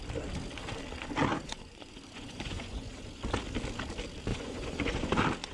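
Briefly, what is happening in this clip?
Mountain bike riding a rough trail: tyres rolling over gravel and rock with frequent rattles and knocks from the bike, over a low wind rumble on the chest-mounted microphone.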